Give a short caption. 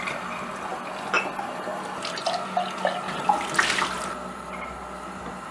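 Tap water running while empty glass jars are rinsed, with small knocks of glass.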